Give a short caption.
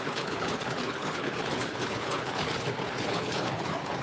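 Hail and heavy rain pelting a car's roof and glass, heard from inside the cabin: a dense, steady patter of many small hits.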